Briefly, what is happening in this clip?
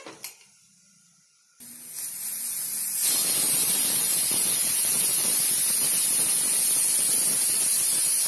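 A few clicks and knocks of a pressure cooker's lid and handles being locked.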